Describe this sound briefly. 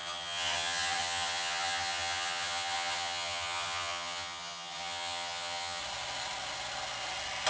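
WE Toy Co. battery-operated tin ladder fire engine running.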